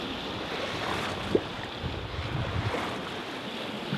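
Sea water washing and splashing along the hulls of a sailing catamaran under way, with wind on the microphone and a short knock about one and a half seconds in.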